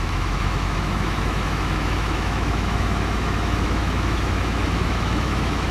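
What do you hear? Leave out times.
Heavy diesel earthmoving machinery running.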